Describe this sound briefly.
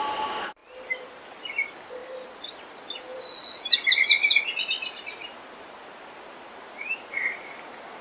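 A short recording of songbirds singing, played on a loop.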